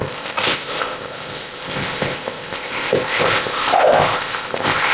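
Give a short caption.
Shiny metallic gift-wrap foil being torn and crumpled off a boxed present, in irregular crinkling bursts.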